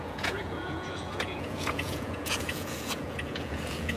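Car engine and road hum heard from inside the cabin, low and steady, with scattered short clicks and taps.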